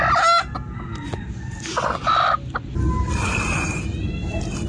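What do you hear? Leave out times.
Chickens calling.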